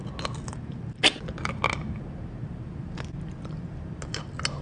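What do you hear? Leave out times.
Rock candy, sugar crystals on a wooden stick, being bitten and chewed close to the microphone: irregular sharp crunches and crackles.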